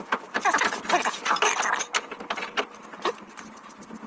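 New tie rod end being spun by hand onto the threaded inner tie rod: light metal clicks and rattles, with a few short squeaks in the first two seconds, then mostly quiet.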